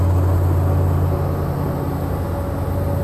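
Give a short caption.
Caltrain MP36PH-3C diesel locomotive's 16-cylinder EMD 645 engine working under power as it pushes the train out of the station, a deep steady drone with a steady higher whine above it, passing close by and slowly fading as it moves off.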